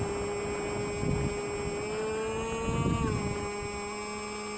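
Electric RC plane's motor and propeller running with a steady whine. Its pitch rises a little about two seconds in, then drops about three seconds in. Two brief low rumbles come near the middle.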